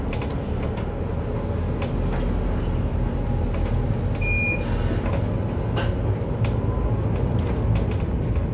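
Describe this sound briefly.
Mercedes-Benz Citaro G C2 articulated bus heard from inside at the front, its engine running and road noise steady as it pulls away and drives.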